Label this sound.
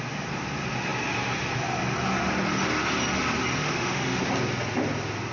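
vehicle engine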